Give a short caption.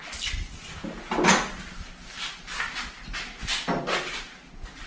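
Blue masking tape being pulled off its roll and torn in several short rips, with rustling and light knocks as it is handled and pressed onto the wall tile.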